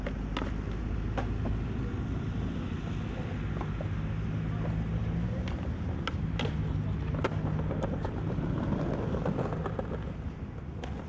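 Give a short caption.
Skateboard wheels rolling on concrete and asphalt with a steady rumble, broken by sharp cracks of the board popping and landing.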